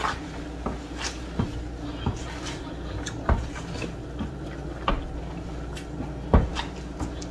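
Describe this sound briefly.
A person chewing a mouthful of shrimp and grits with the mouth closed: scattered soft lip smacks and mouth clicks at irregular intervals, over a low steady room hum.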